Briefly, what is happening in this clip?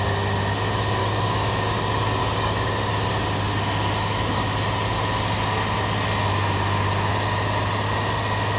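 Diesel engine of a crawler-mounted railway track-laying machine running steadily.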